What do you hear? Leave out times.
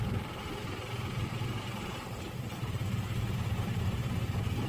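Motorcycle tricycle's engine running, heard from inside the sidecar, with the engine note and loudness rising and falling as it rides through traffic. Other motorcycles are passing alongside.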